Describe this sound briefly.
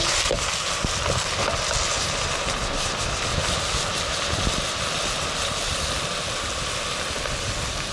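A ladle stirring pieces of sheep meat frying in a soot-blackened pot.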